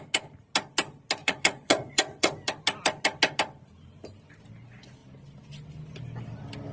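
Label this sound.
hammer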